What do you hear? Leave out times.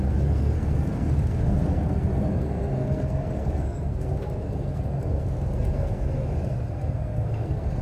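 Scania DSC9 8.9-litre inline six-cylinder turbo diesel of a Scania L94UB bus running on the road, a steady low rumble that swells and eases a little.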